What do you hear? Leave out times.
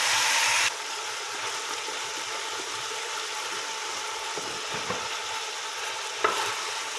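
Chicken thigh and drumstick pieces sizzling in hot oil in a metal pot as they brown. The sizzle is loud and steady.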